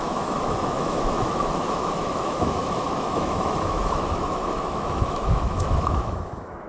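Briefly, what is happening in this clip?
Kayak running down a fast river: a steady rush of current and water slapping the hull, with a few low paddle splashes.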